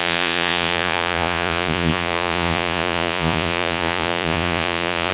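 Waterfall pouring down a rock face into a rock pool: a steady rush of falling water.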